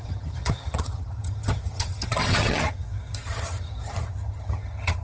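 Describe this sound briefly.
A steel trowel scraping and spreading stone-powder plaster onto a concrete block wall in short, irregular strokes.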